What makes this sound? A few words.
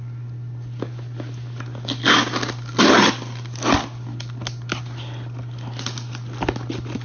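packing tape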